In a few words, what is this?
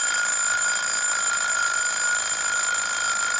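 bell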